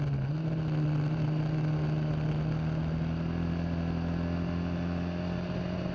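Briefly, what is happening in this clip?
Ford Kent 1600 four-cylinder engine of a Formula Ford racing car, heard onboard at racing revs.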